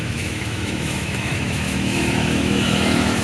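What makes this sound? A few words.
vehicle engine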